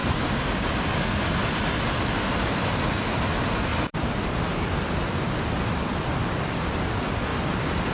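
Waterfall water rushing steadily down through a rocky gorge, with a momentary break about halfway through.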